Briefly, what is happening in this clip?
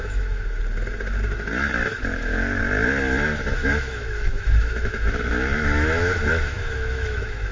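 Dirt bike engine revving up and falling back over and over as it is ridden along a wooded trail, heard from a camera on the bike with steady wind rumble.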